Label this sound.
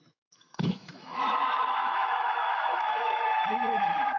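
badminton shout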